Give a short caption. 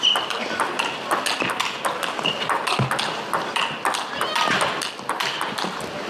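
Table tennis rally.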